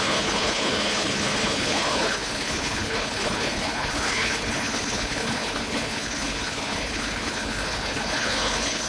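Steady hum and whir of running machine-tool equipment, several steady tones over a constant noise, with a brief rising whine about four seconds in.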